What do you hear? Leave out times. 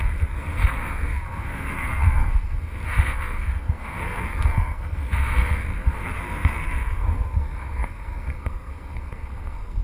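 Skis running through deep powder snow.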